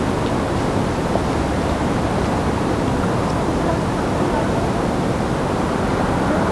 Berlin: Vermessungspunkt Maybachufer / Bürknerstraße - Klangvermessung Kreuzkölln ::: 09.11.2012 ::: 02:27
Berlin, Germany, November 2012